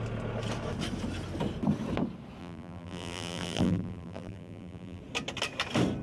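Rockets being loaded by hand into an AH-64 Apache's rocket pod: a series of sharp metal clicks and knocks, with a short sliding hiss as a rocket goes into its tube, seated with a knock about three and a half seconds in.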